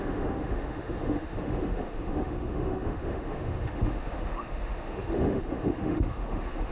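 Wind buffeting the microphone and water rushing and splashing past an RS600FF hydrofoil dinghy sailing at about 14 knots, with a couple of sharp knocks about three and a half and five and a half seconds in.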